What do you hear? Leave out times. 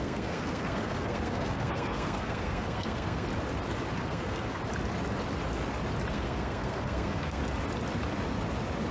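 Steady rain falling, with scattered faint drop ticks.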